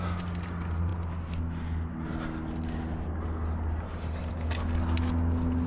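Scattered clicks and scuffs of a climber moving in a granite crack: gear clinking on the harness and hands and rock shoes scraping the rock, a few sharp clicks at a time, over a steady low hum.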